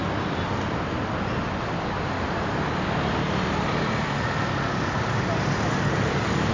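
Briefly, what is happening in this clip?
Steady city street traffic: vehicle engines running past in a continuous, even wash of noise, with some voices mixed in.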